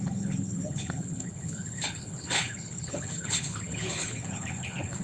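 Outdoor ambience: a steady high, evenly pulsing insect chirring over a low hum, with a few light knocks, the loudest about two and a half seconds in.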